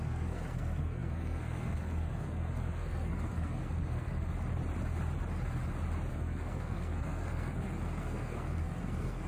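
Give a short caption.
Steady low hum with a hiss over it, heard aboard a small boat on a lake.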